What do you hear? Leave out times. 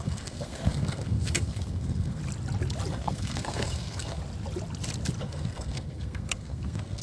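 Wind rumbling on the microphone and water sloshing against the hull of a small outrigger boat, with scattered small knocks and ticks.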